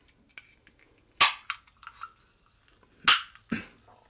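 Three short, sharp, loud slurps as a drink is sucked through the built-in glass straw of a drinking glass: one about one and a half seconds in, then two close together near the end.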